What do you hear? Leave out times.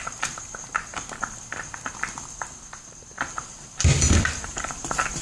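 Irregular clicks and light knocks of steel utensils against a steel double-boiler bowl.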